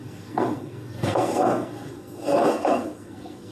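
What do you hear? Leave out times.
Hands mixing and squeezing wet, lumpy bread dough in a glass bowl.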